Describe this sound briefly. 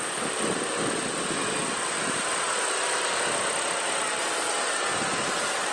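Heavy diesel tractor unit pulling a low-loader trailer, its engine running and growing steadily louder as it approaches and draws up close.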